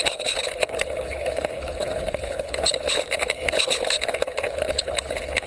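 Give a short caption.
Mountain bike riding fast over a dirt singletrack, heard from an on-board camera: a steady rush of wind and tyre noise broken by frequent short rattles and knocks as the bike hits bumps.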